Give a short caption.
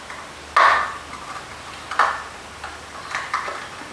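A razor blade cutting into a paper milk carton while the carton is turned in the hands: irregular small clicks and crackles.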